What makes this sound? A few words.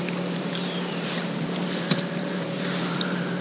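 boat engine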